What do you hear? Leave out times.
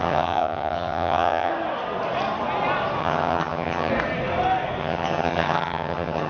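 Players and onlookers shouting over one another during goalmouth play in a football match, with several sharp thuds of the football being kicked.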